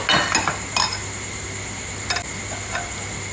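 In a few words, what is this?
spoon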